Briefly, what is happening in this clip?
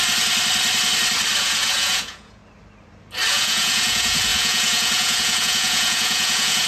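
Electric starter cranking the Polaris Scrambler 50's small two-stroke engine with the spark plug out.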